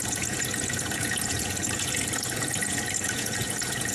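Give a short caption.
Aquarium water bubbling and trickling steadily from the tank's aeration and filter, a dense patter of small bubble ticks over a faint steady hum.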